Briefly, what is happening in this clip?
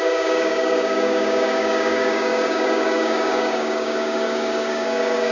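Many steam traction engine whistles blowing at once in a dense chord of overlapping steady tones.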